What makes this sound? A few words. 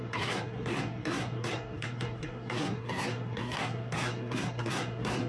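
spatula scraping ice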